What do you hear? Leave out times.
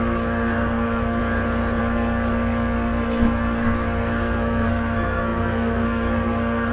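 Steady electrical hum made of several unchanging tones over a low rumble.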